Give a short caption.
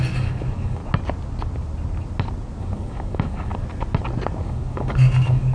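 A basketball bouncing on an asphalt court.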